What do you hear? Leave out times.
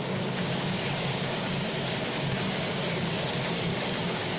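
Water gushing from the open end of a PVC pipe and splashing onto the ground below, a steady, unbroken rush.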